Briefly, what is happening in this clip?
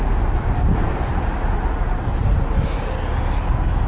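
FPV cinelifter drone's XNova 2808 motors and propellers droning.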